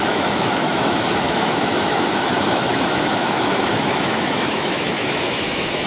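Rocky mountain creek rushing and tumbling over stones, a steady even rush of water that cuts off suddenly near the end.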